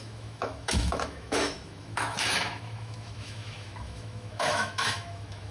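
Steel cooking pot and utensils clinking and knocking: several sharp metallic taps in small clusters over a low steady hum.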